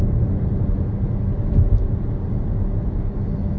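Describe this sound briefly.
Car driving on a road: a steady low rumble of engine and tyre noise.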